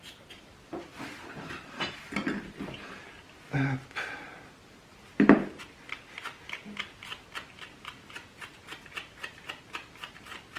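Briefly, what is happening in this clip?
A stripping tool raked repeatedly through a West Highland White Terrier's wiry coat during hand-stripping.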